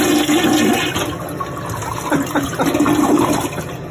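Toilet flushing: a loud rush of water swirling down the bowl that fades after about a second.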